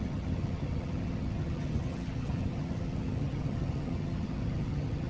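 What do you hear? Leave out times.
Cummins ISL diesel engine of a 2008 Gillig Phantom transit bus, heard from inside the cabin as the bus accelerates.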